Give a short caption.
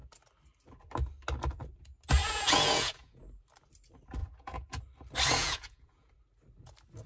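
Power drill-driver running in three short bursts, backing out the screws that hold a pickup's center console cover.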